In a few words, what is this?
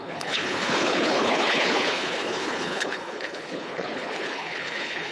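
ocean waves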